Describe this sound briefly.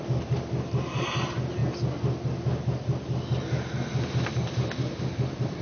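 Amtrak Cascades passenger car running along the track, heard from inside the coach.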